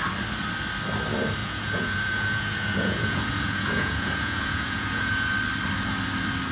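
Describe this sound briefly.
Steady mechanical hum of a running motor, with a thin high whine over it and a few brief soft sounds scattered through.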